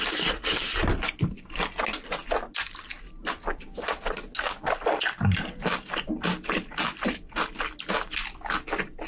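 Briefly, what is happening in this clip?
Close-miked chewing of spicy braised seafood and rice: a dense, uneven run of crunches and wet mouth smacks.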